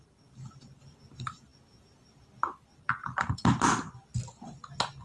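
Plastic clicks and scrapes as batteries are fitted into the battery compartment of a bicycle rear light. A few light clicks at first, then a denser run of them from about three seconds in, the loudest near four seconds.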